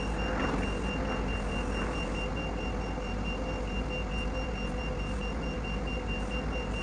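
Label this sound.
crane engine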